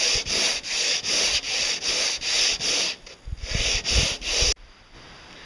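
Hand sanding of a resin-coated boat pontoon with coarse sandpaper: quick, even back-and-forth rasping strokes, about two and a half a second. The strokes stop about three seconds in, followed by a few low thuds.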